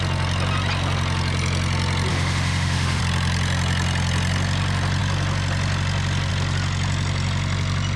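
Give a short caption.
Fiat 411C crawler tractor's four-cylinder diesel engine running steadily.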